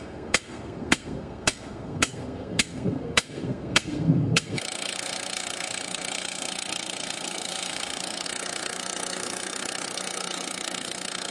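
A hand hammer striking the top of a steel T-post about nine times, just under two blows a second, to start it in the ground. About four and a half seconds in, a powered post driver takes over and hammers the T-post steadily.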